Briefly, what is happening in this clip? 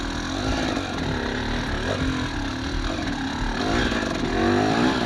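Off-road enduro motorcycle engine being ridden hard, its pitch rising and falling again and again as the throttle is opened and closed.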